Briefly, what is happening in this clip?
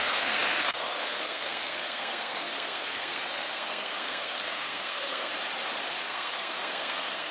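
Small waterfall splashing over mossy rocks into a pool: a steady rush of falling water.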